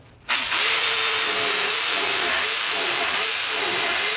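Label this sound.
angle grinder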